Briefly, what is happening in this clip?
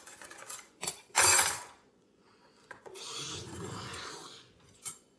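Table knife and plate clinking and knocking on a kitchen counter: a few separate knocks and clatters.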